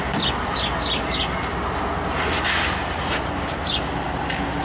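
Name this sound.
background hum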